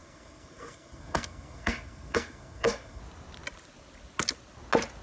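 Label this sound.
wood chopping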